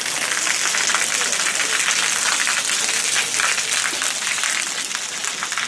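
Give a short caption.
Small waterfall.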